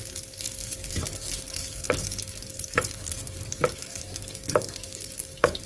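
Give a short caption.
Hot oil sizzling in a non-stick frying pan as sfenj dough fries.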